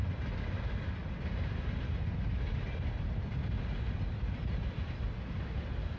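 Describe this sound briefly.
Steady rumble of road traffic on the nearby road.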